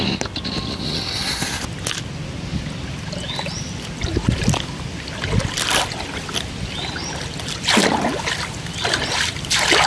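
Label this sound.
water splash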